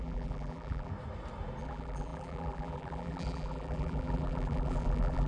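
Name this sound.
vehicle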